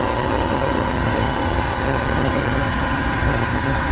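Compact electric pressure washer running steadily under load, its motor and pump giving a high, even whine while the gun sprays water against a car wheel.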